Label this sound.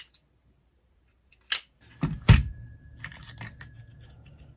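sizzling pan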